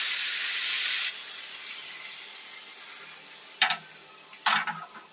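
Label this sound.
frying pan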